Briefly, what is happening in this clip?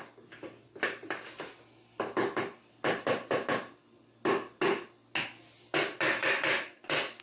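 A spatula beating cake batter of sugar, margarine and eggs by hand in a glass bowl, knocking and scraping against the glass in quick, irregular strokes.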